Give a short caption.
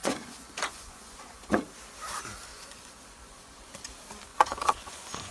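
Scattered light clicks and taps from handling a wooden hive frame fitted with a wax foundation sheet, about a dozen irregular knocks over a quiet background.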